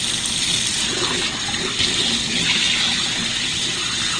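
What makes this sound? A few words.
water faucet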